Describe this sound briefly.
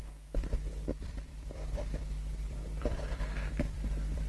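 Billiard balls rolling across the table after a hand throw.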